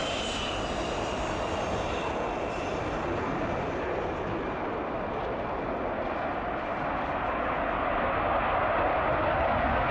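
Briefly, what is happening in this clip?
Fighter jet engines running loud: a steady high whine over a broad roar.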